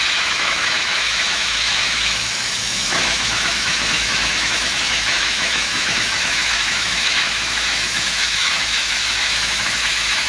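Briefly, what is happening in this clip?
Torch cutting into the steel of a cracked dump truck body.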